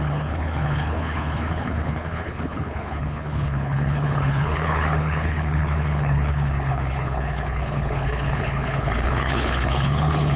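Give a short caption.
Dump truck's Isuzu 6HK inline-six diesel, converted to an inline injection pump and fitted with a big turbo, running under way and growing steadily louder as the truck approaches.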